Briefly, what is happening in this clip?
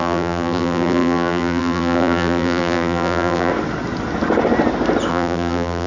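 Outdoor ambience with light rustling and pattering around a troop of macaques.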